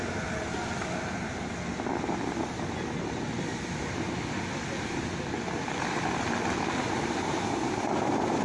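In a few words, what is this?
fountain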